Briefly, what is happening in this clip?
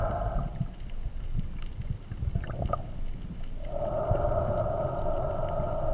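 Underwater sound picked up by a camera in its housing.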